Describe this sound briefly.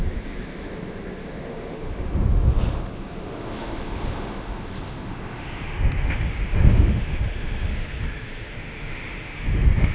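Strong squall wind ahead of a hurricane, buffeting a phone's microphone in uneven low gusts.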